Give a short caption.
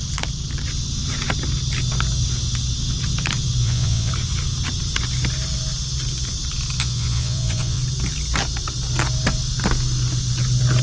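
Steady high insect chorus, crickets, over a low steady hum, with scattered light clicks and ticks from handling the emblem and peeling its tape backing.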